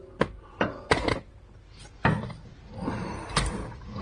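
Several sharp metal knocks and clunks at irregular intervals as a suspension strut and tools are handled and worked into place.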